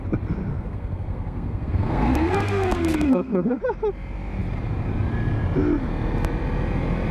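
Kawasaki Ninja 300's parallel-twin engine running on the move through its stock, baffled exhaust. About one and a half seconds in it is revved up and back down, with a shorter blip right after.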